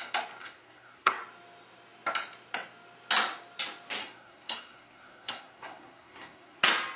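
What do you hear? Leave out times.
A toddler banging a spoon: irregular sharp knocks and clanks, about a dozen, several leaving a brief metallic ring from a stainless steel bowl.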